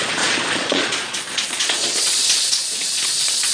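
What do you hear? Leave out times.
A choir making a rain-like patter of many small overlapping clicks and taps.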